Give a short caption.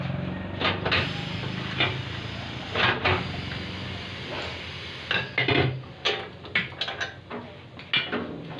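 Irregular metal clanks and knocks as a steel car wheel and tyre are handled on a tyre-changing machine, over a low steady hum.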